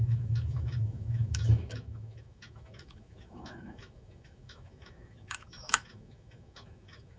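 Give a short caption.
Small sharp metal clicks, a few louder than the rest, as brass clock gears and parts are handled and set into the movement, over faint, fairly even ticking.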